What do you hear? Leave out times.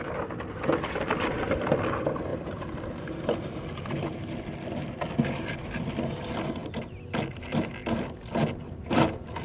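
Irregular crunching and scraping on gravel.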